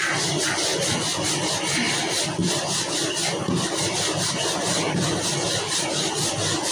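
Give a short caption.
Wooden rolling pin rolling paratha dough back and forth on a floured board, a soft steady rubbing, with a few light knocks along the way.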